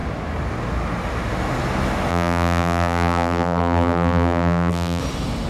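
A car passing by on the street, its tyre and engine noise swelling to a peak about three seconds in, then fading. It is cut short abruptly about four and a half seconds in.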